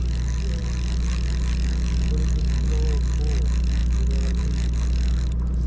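Steady low drone of the sportfishing boat's engine running, with a constant hiss of wind and water over it.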